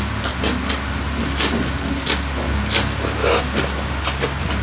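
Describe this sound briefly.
Mouth sounds of eating steamed chicken and lettuce: chewing and lip smacks as irregular wet clicks, over a steady low hum.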